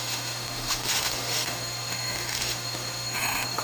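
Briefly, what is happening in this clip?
A strip of paper being folded and creased by hand: a few soft, short rustles and crinkles of paper, over a steady low hum.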